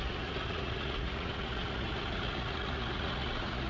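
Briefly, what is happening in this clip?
Tractor diesel engine running steadily as it drives a front loader with a bale-grabber attachment.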